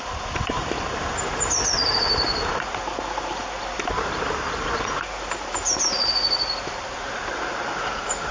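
A small songbird singing a short, high phrase of quick notes that step down in pitch, repeated three times, with a few sharp clicks in between.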